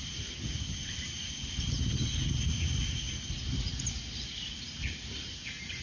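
Rural wetland ambience: a steady, high-pitched insect drone that thins out about halfway through, a few short bird chirps, and an uneven low rumble underneath.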